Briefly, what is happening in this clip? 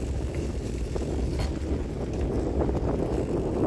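Wind noise on the microphone and tyre rumble from a bicycle riding over a dirt track, a steady low rushing broken by occasional sharp clicks and rattles from the bike over bumps.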